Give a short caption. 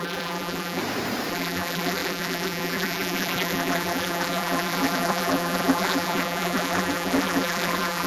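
Stream water running steadily over rocks.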